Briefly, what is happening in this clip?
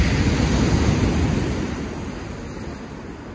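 Surf breaking and washing up a shingle beach.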